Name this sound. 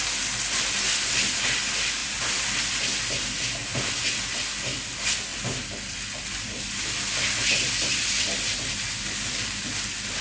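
stir-frying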